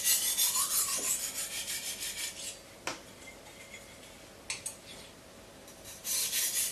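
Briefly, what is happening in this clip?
Knife edge being stroked rapidly against a 600-grit sharpening stone, polishing the edge side to side.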